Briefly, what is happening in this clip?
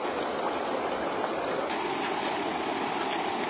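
A stream flowing: a steady rush of running water.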